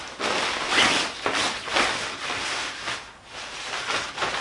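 Cloth fishing-rod bag rustling and swishing in irregular surges as rod sections are handled and pulled out of it.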